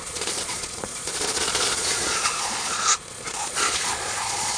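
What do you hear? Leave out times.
Water from a garden hose splashing onto metal EGR valve parts and wet concrete, a steady hissing spatter that shifts as the parts are turned in the stream. The parts are being rinsed of soot and diesel after a diesel wash.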